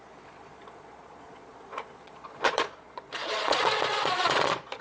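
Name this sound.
cordless drill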